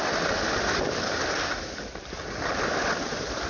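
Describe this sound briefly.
Skis sliding and scraping over snow, rising and falling in rushing swells, with wind buffeting the microphone.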